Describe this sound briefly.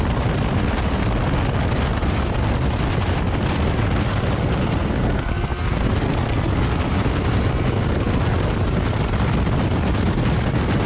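Onboard sound of a 2019 Yamaha R6's inline-four engine at track speed, largely buried under heavy wind rush on the microphone.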